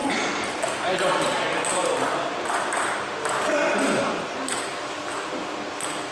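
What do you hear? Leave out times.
Table tennis balls clicking at irregular intervals off bats and tables, with voices in a large hall.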